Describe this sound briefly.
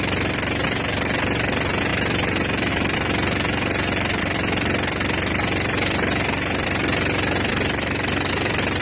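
Towing boat's engine running steadily under way, mixed with rushing wind and water noise.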